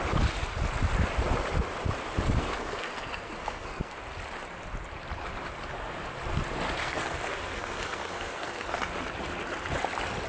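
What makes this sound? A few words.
sea waves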